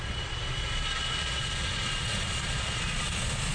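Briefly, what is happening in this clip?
Jet airliner engines running at takeoff power.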